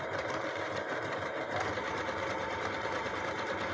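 Electric sewing machine running steadily, its needle stitching a decorative arrowhead stitch through fabric in a fast, even run of strokes.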